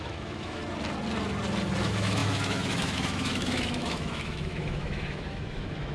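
Piston-engined propeller warplanes flying past in formation. Their engine drone swells to a peak about two seconds in and then eases off.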